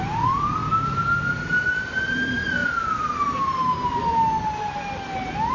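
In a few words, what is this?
siren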